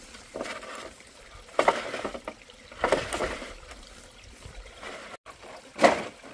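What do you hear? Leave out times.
Irregular rustling and scraping of thin bamboo strips being pulled and wrapped around a bundle of bamboo poles, with a few sharp clicks of bamboo knocking.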